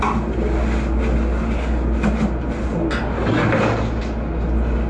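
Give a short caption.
Knocks and rustles of items being handled on storeroom shelves, over a steady low hum.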